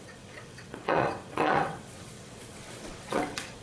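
A plate being set down and handled on a wooden table: two loud knocks about half a second apart, then two lighter knocks near the end.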